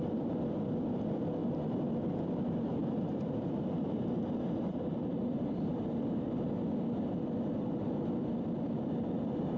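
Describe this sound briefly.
Steady jet engine and airflow roar inside the cabin of an Airbus A321 in flight, with a low steady hum under it.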